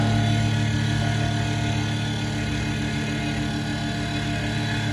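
CNC wood lathe running: a steady motor hum from the spinning spindle, with the hiss of the cutter shaving a turning wooden blank.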